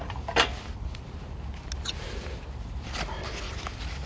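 A few light clicks and taps of small metal stove parts being handled, with one sharper click about half a second in.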